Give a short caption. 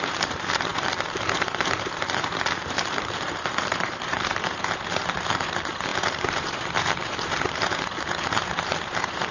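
Dozens of ping pong balls falling and bouncing on a tile floor: a dense, unbroken clatter of many small clicks.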